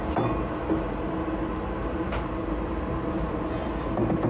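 Lab glassware being handled: one sharp knock about half a second in, a couple of lighter knocks, and a quick cluster of knocks near the end, over a steady low machine hum.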